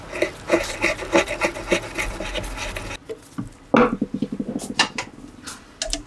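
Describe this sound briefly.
Mosin-Nagant rifle being handled and reassembled: irregular clicks and knocks of metal parts being fitted.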